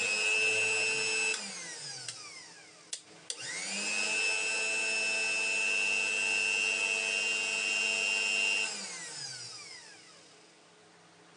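Bajaj mixer grinder motor running with no jar on a test after its faulty rotary switch was replaced with a new one. It starts up with a high whine, runs a second and a half, then spins down. A few clicks follow, then it runs up again, holds steady for about five seconds, and winds down after it is switched off.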